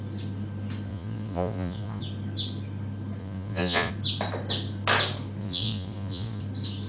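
Newly hatched chicks peeping over and over, short high calls that slide downward, one or two a second. A few clinks and knocks of a spoon and dishes come about one and a half, three and a half and five seconds in.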